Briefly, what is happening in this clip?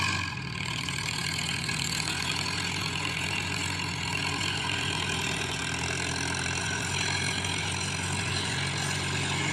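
Antique tractor engine running.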